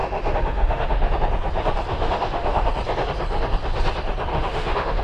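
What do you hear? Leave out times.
Steam train running by on the line, a steady rumble of wheels on the rails.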